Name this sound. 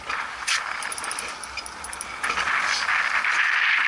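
fishing reel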